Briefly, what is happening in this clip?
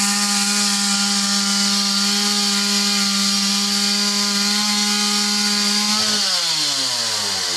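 Two-stroke chainsaw idling.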